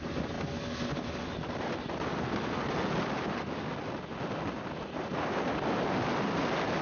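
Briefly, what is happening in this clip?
Wind buffeting the microphone and water rushing past the hull of a small open motorboat running at speed.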